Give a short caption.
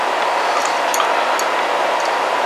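Several faint, irregular clicks and taps of a small steel deep well socket and a brass shotgun shell being handled and fitted together.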